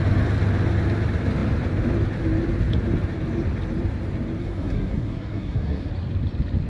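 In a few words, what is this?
vehicle engine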